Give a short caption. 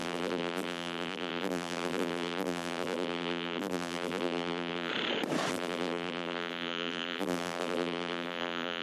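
A 25-shot 500 g consumer fireworks cake firing.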